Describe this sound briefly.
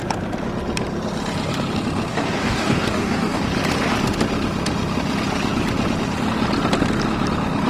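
Bass boat running at speed across choppy water: steady outboard motor drone with water rushing and splashing along the hull and wind on the microphone.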